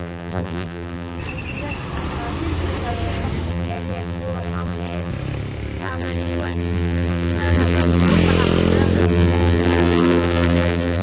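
A motor vehicle passing on the road: a low engine hum that builds, is loudest from about seven and a half to ten and a half seconds in, then fades away, with children's voices chattering over it.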